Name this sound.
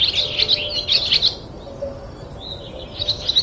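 bird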